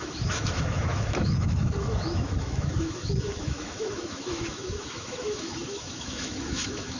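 Two metal spatulas scraping and smearing soft body filler against each other, with a few sharp clicks of the blades. A louder low rumble swells about half a second in, and short bird calls repeat in the background.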